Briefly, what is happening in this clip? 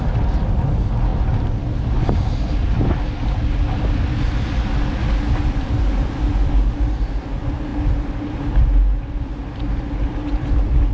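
Wind buffeting a GoPro HERO 12 Black's microphone while riding a bicycle: a loud, steady rumble, with a faint steady hum underneath.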